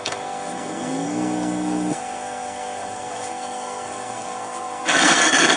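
Aiwa TP-719 reel-to-reel tape recorder switched into play: a sharp click of the control key, then the transport motor running with a steady hum, and a whir that rises in pitch, levels off and cuts out about one and a half seconds in. No recorded sound comes back, the test recording having failed to play back. A louder crackly rustle with clicks comes near the end.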